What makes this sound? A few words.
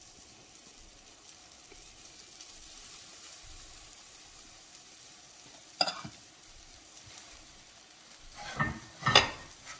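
frying pan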